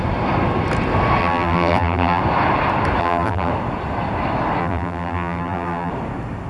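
Boeing 767 freighter's jet engines running as it passes low on final approach: a steady rushing noise that slowly fades near the end.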